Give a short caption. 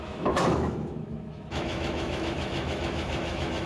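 Hydraulic press running with a steady mechanical hum as it compresses an excavator track adjuster spring.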